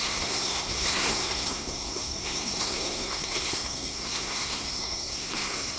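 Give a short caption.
Steady hissing rustle with scattered crackles and snaps.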